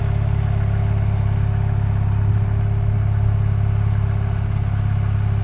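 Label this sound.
tractor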